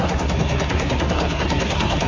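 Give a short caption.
Small Bukh inboard marine diesel running steadily at idle with a rapid, even knocking beat. It will not shut down because the wire to its stop solenoid has come off, and it keeps running on the fuel in the line after the fuel has been shut off.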